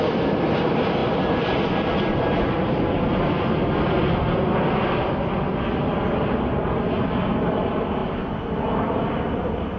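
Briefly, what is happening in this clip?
Airbus A330 twin-engine jet airliner climbing out after take-off and passing overhead.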